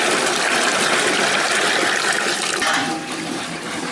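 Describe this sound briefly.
Stirred biodynamic horn-manure preparation, a brown liquid, poured from a metal pot through a cloth filter into a barrel.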